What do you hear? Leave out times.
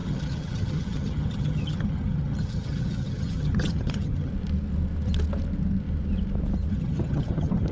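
Steady low rumble of wind buffeting and road vibration picked up by a bicycle-mounted GoPro while riding on an asphalt trail, with a few faint ticks scattered through it.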